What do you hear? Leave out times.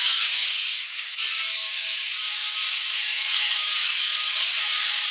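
Electric rotary hammer drill chiseling into a concrete stair step, running steadily.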